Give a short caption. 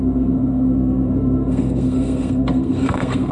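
A steady low electrical hum of room noise.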